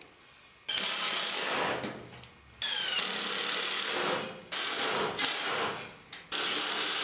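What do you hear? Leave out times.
Cordless impact driver hammering in about a dozen short runs as it drives #8 self-drilling screws through sheet metal into a steel frame. After a couple of the runs the motor winds down with a falling whine.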